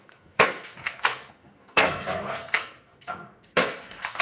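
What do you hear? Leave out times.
Airsoft pistols firing.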